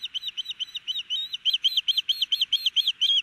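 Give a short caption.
Osprey calling.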